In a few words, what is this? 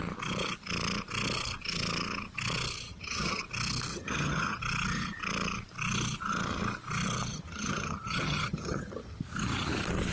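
cat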